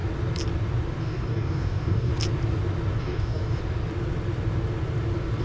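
A steady low rumble with a faint hum. Two faint ticks come about half a second and two and a half seconds in, while a hobby knife picks masking tape off a plastic crankbait.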